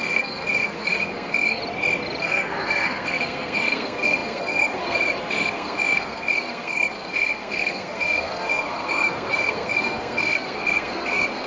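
A cricket chirping steadily, about two and a half short chirps a second, over a soft background hiss of night ambience. The chirping stops near the end.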